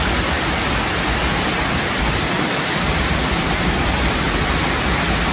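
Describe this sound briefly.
Heavy hurricane rain pouring steadily through woodland trees, an even, unbroken hiss with no separate drops or other events.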